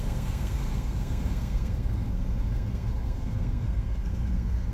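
1969 Chevy C50 truck engine running steadily under way, a deep even drone with road noise mixed in, heard from inside the cab.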